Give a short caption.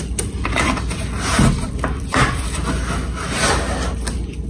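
Fruit juice poured from a plastic gallon jug into a plastic cup.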